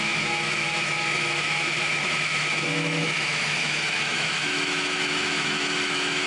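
3D printer running while it prints its final layer: its cooling fans give a steady hiss and whine, and its motors sound short notes that change pitch as the print head moves. Near the end, two motor notes hold steady.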